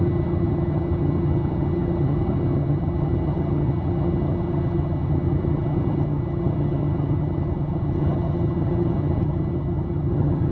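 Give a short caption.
Steady cabin drone of a Boeing 737-800 in flight, heard from a window seat beside the wing: the CFM56-7B turbofan engines hum with several steady tones over an even rush of air.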